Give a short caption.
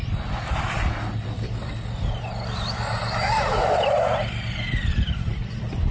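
Brushless motor of an Arrma Senton Mega RC short-course truck (HobbyWing 3660 4000KV on a Max10 SCT controller) whining, rising and falling in pitch as the throttle is worked.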